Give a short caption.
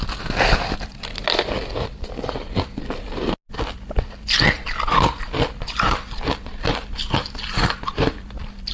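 Close-up crunching as chunks of frozen purple crushed ice are bitten and chewed: dense, irregular crunches one after another.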